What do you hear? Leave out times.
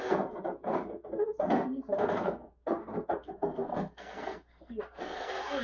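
Plastic bag rustling and rubbing close to the microphone in short, irregular bursts as a bag of frozen cherries is folded shut.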